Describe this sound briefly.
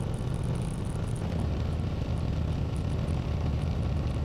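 Tractor engine running steadily at a constant low, even drone while plowing snow.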